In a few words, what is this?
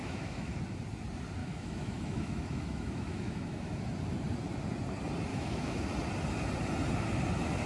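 ocean waves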